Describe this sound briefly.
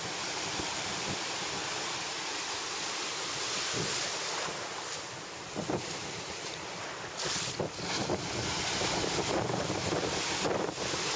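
Small waves breaking and washing through the shallows, with wind buffeting the microphone in gusts.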